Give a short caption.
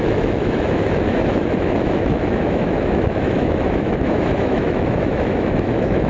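Steady, loud road and wind noise of a moving car, picked up by a dashcam inside the car.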